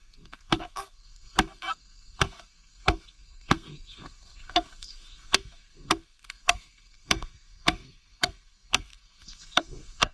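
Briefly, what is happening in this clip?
A mallet striking a wide wood chisel, cutting into a log to hollow it out.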